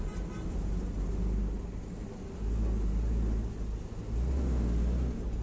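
A passenger bus heard from inside the cabin while on the move: a loud, low engine rumble and road noise, swelling and easing a few times.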